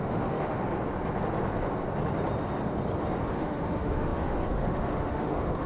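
Steady low rumble and wash of noise under a river railway bridge, with river water lapping around the concrete piers.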